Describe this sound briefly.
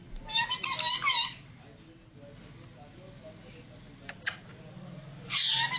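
Indian ringneck parakeet giving three short bursts of rapid, high, squeaky chirping calls.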